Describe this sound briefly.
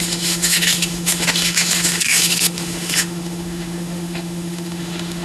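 Paper pages of a guidebook being leafed through.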